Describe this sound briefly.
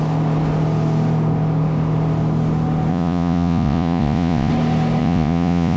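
Suzuki 300 outboard motor running at cruising speed as the boat planes, a steady engine drone over the rush of wind and water spray.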